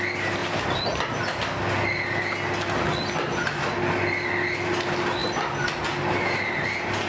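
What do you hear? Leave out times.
Automatic paper plate (dona-pattal) making machine running.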